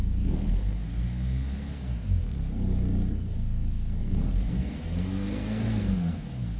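Hyundai Santa Fe 2.2-litre four-cylinder turbo-diesel engine being revved from idle, heard from inside the cabin. Engine speed rises and falls several times, with the longest and highest rev about five seconds in, then it settles back to a steady idle near the end.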